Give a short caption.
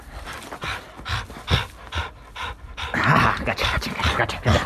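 Dog panting as it tugs at a plastic ring toy, with irregular knocks and scuffs.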